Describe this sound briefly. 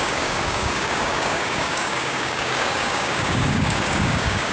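Heavy rain pouring onto a tiled rooftop terrace in a steady hiss, with strong gusts of wind buffeting the microphone in short low rumbles.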